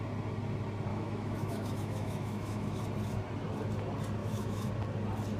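Manual toothbrush scrubbing teeth, a run of quick, irregular rubbing strokes starting about a second in, over a steady low hum.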